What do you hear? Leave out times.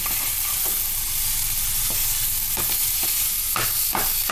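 Minced beef sizzling as it fries in a pan, stirred with a wooden spatula that knocks against the pan now and then.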